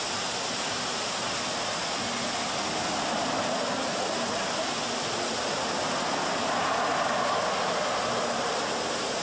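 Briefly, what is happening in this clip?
Water jets of an ornamental fountain shooting up and splashing back down into the pool.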